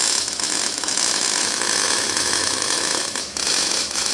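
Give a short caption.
MIG welding on thin rusty sheet steel: the arc's steady crackling hiss.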